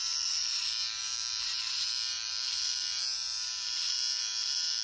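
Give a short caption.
Electric hair clippers buzzing steadily as they cut a man's hair around the temple and brow.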